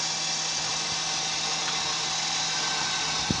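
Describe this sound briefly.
Electric motor of a homemade ladder-mounted cable hoist running steadily while it lifts a rooftop air conditioner up the ladder.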